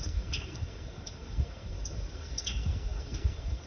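Low, uneven rumble of wind on the microphone, with scattered faint, short high clicks.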